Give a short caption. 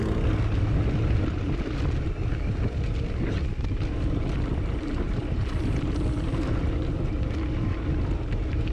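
Mountain bike riding down a rough trail: steady wind rush on the microphone and continuous rattling over bumps.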